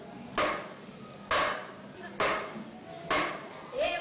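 Loud, hard percussive knocks, four evenly spaced strikes about once a second, each with a brief ringing tail.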